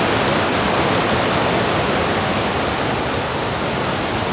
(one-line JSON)
{"title": "Natural Dam - Walking around Natural Dam", "date": "2022-04-12 11:48:00", "description": "Walking around the Natural Dam Falls", "latitude": "35.65", "longitude": "-94.40", "altitude": "204", "timezone": "America/Chicago"}